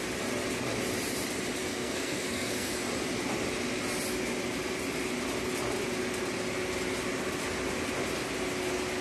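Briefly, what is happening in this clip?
Steady workshop noise: a constant electrical hum and the whir of a large pedestal fan.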